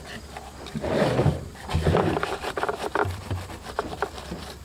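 Scattered light clicks and knocks from a gas chainsaw's plastic housing as it is handled and turned over by hand, with a short rustle about a second in; the engine is not running.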